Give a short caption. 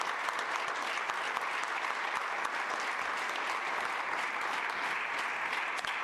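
Audience applauding.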